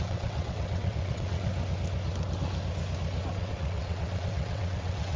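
A vehicle engine idling steadily with an even, fast low throb.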